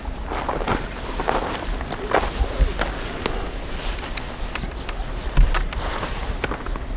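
Footsteps crunching through dry grass and brush, a run of irregular crackles and rustles, with one heavier thump about five and a half seconds in.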